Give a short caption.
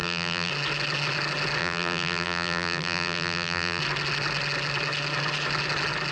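Motorcycle engine running under way, with a steady rush of wind and road noise.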